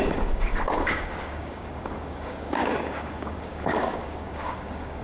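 Tennis ball struck by rackets during a point: a serve, then a rally of sharp hits, four strikes in all.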